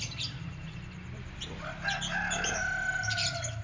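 Caged lovebirds chirping in short bursts. About halfway in, one long held call of about two seconds rises over them and sags slightly in pitch at its end.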